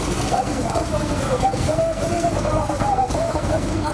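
Steady engine and road rumble from a vehicle running ahead of racing bullock carts, with men's voices shouting over it.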